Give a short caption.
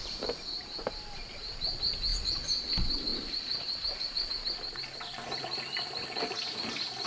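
An insect trilling in a steady run of rapid, high pulses, broken off briefly now and then. Scattered clicks and knocks sound over it.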